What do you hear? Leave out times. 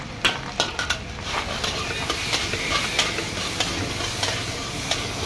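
Metal spatula scraping and striking a large metal wok as masala rice is stirred and tossed, over a steady sizzle of frying.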